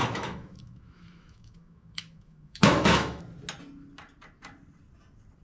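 Metal hand tools and engine parts being handled: two short clattering rattles, one just after the start and a louder one about two and a half seconds in, with a sharp click and several light ticks between and after.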